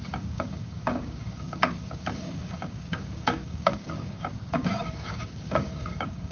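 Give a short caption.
Diced carrots, peas and onion sizzling in a nonstick frying pan while a wooden spoon stirs them, clicking and tapping against the pan.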